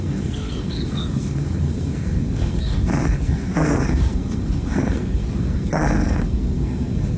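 Sleeping 18-day-old Labrador retriever puppies breathing and snuffling: about four short, noisy breaths between two and a half and six and a half seconds in, over a steady low rumble.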